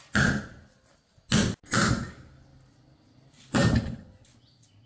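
Four heavy knocks at uneven spacing, each with a short ringing tail; the second and third come close together.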